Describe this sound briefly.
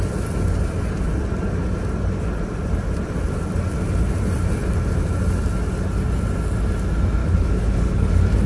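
Double-stack intermodal train's well cars rolling past, wheels rumbling steadily on the rails, heard from inside a car with the heater running.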